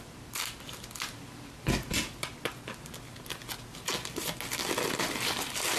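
Plastic shrink-wrap being cut and peeled off a deck of game cards: scattered sharp snaps and crackles, with a louder pair a little over one and a half seconds in, then a denser crinkling as the wrap is torn away in the second half.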